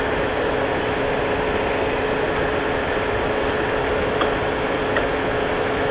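Open conference-call phone line with no one talking: a steady hiss with a low two-tone hum, and a couple of faint clicks about four and five seconds in.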